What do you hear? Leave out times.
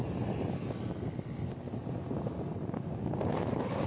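Wind rushing over the microphone of a camera on a moving scooter, over the steady hum of the engine and tyres on the road.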